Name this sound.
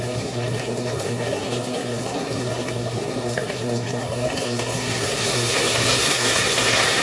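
pouring liquid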